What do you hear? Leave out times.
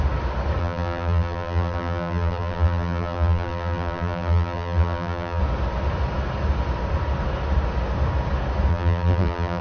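GE Dash 9-44CW diesel-electric locomotive idling steadily: its 16-cylinder 7FDL engine gives an even, deep rumble, with a thin steady tone above it.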